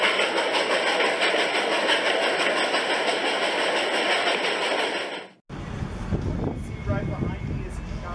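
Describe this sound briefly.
A train running.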